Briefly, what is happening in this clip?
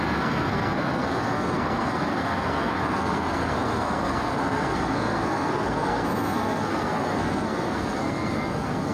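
Street tram running on its tracks amid road traffic, a CAF Urbos 3 low-floor tram rolling along.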